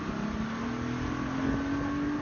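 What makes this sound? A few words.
motorboat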